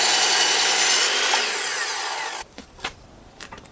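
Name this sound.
power tool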